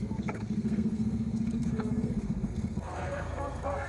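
A small engine running steadily with a fast, even pulse, cutting off suddenly about three seconds in; voices follow.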